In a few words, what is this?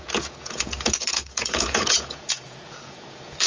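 file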